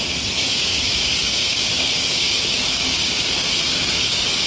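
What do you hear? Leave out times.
Steady, even high-pitched hiss that holds at one level with no breaks.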